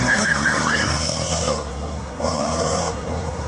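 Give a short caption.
Classic cars driven hard through a cone course on cobbles, engines revving up and down over and over as they accelerate, brake and turn, with tyres squealing at times.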